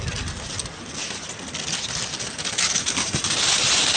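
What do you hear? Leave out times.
Grass blades and leaves rustling and brushing against a handheld camera as it is pushed through dense vegetation, in uneven swells with a few handling knocks.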